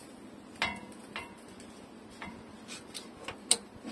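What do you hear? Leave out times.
Irregular light metallic clicks and taps of a hand tool working on the open rear differential's carrier and ring gear.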